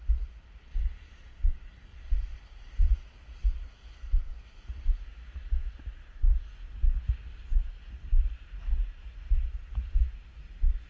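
Walking footsteps thudding through a body-worn camera: a low, regular thump about one and a half times a second, over a steady faint hiss.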